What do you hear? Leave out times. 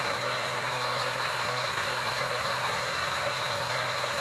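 Detroit Diesel 8V92TA two-stroke turbocharged V8 diesel running at idle, freshly rebuilt with new pistons and liners.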